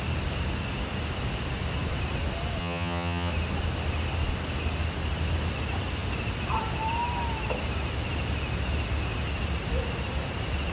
Unnamed Road, Chiquinquirá, Boyacá, Colombia - Quiet environments
Cascajal in the village of Córdova Bajo in the city of Chiquinquirá, Boyacá, Colombia. Rural area - land where a quarry was abandoned long ago for not complying with environmental licenses. Place of ascent by road to 6 km of the city.